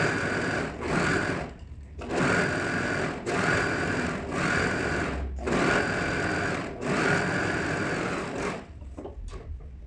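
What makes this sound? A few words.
overlock machine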